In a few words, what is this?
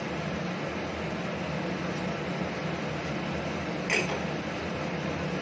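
spatula and wok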